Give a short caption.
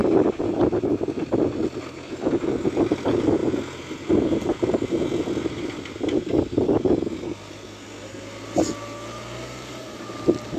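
A 6610 tractor's diesel engine working in a muddy paddy, heard from afar under gusty wind buffeting the microphone.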